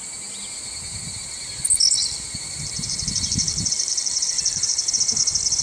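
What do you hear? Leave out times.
Tropical outdoor ambience: small birds chirping and whistling over a steady high insect drone.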